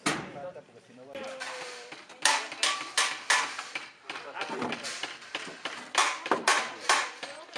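A quick, irregular series of sharp knocks on wood, several a second, starting about two seconds in: wooden tapial formwork boards being struck and set in place.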